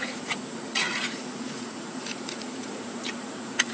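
Steel trowel scraping and tapping wet gravel-mix concrete level in a cinder block's core: a few faint, short scrapes and a sharper tick near the end, over a faint steady hum.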